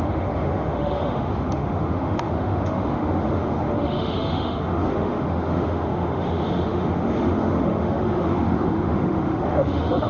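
Steady outdoor background noise, an even low rumble, with a few faint short high notes now and then.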